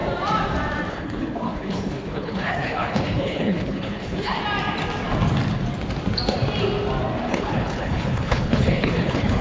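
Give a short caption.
Floorball match sound in a large, echoing sports hall: scattered shouts from players and the bench, with the clacks of plastic sticks and ball and short high shoe squeaks on the court floor.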